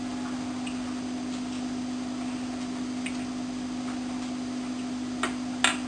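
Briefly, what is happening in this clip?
Pet water fountain's electric pump humming steadily at one low pitch.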